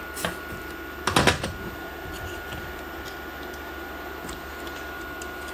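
A few light clicks and, about a second in, a short clatter of knocks as a printed circuit board with soldered parts is handled and turned over on a silicone work mat, over a steady background hum.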